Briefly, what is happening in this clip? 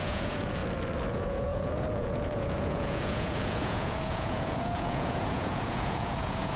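Brushless motors and propellers of a 5-inch FPV quadcopter whining at a pitch that wavers with the throttle, under heavy wind buffeting on the onboard camera's microphone.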